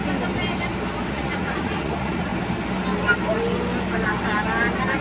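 Indistinct chatter of passengers inside a moving bus, over the steady low hum and road noise of the bus driving.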